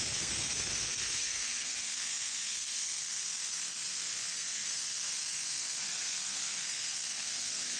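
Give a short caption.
Kaeser ASD 37 22 kW rotary screw air compressor running on load with its covers removed.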